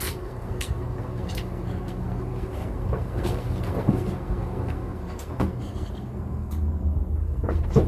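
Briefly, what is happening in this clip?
A person slurping and chewing instant fried noodles eaten off a plate with a fork, with scattered light clicks, over a steady low hum.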